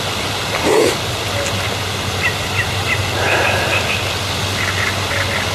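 A single short, loud thump about a second in, then a few faint, high bird chirps over steady outdoor background noise.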